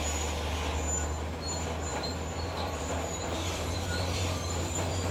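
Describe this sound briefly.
Zoomlion crawler bulldozer working, its diesel engine a steady low drone, with a high metallic squeal from its steel tracks.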